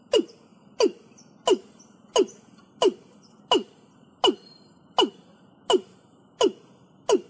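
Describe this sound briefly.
Watercock (Gallicrex cinerea) calling.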